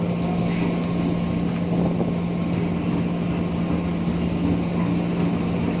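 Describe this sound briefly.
Steady running noise of an electric commuter train heard from inside the carriage, with a constant hum under it.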